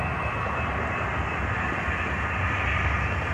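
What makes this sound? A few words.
ambient rumble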